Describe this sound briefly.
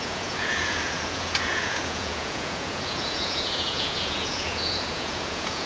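Birds calling.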